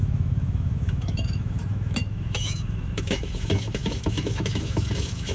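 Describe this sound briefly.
Crunchy Kurkure corn snacks being shaken and tossed in a large steel vessel to coat them with masala.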